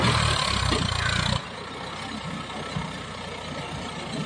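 Swaraj 744 FE tractor's diesel engine running hard as it hauls a loaded trailer of dirt, loud for the first second and a half, then dropping suddenly to a quieter, steady run.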